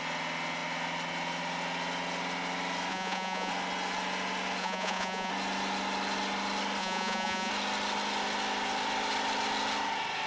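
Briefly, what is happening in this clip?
Pickup truck engines running under load on a chassis dynamometer. The engine note holds, drops.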